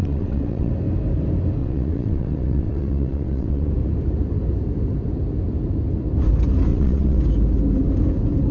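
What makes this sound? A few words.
vehicle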